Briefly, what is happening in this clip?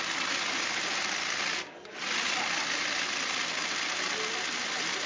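Industrial zigzag sewing machine running fast and steadily as it stitches yokofuri (side-swing) embroidery, filling in a design.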